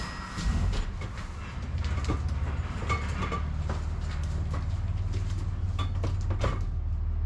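Long cardboard boxes being handled and stood on the trailer floor, with scattered knocks and scuffs, over a steady low drone that builds about a second in and runs on.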